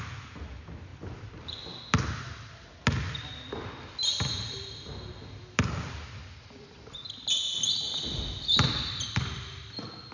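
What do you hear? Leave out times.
Basketball dribbled on a hardwood gym floor.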